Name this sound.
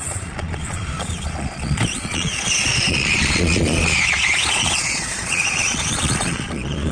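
RC motorcycle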